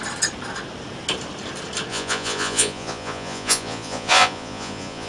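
Scattered light clicks and taps of tools and metal machine parts being handled while the mortiser guard is taken off a Robland X-31 combination machine, with one sharper knock about three-quarters of the way through.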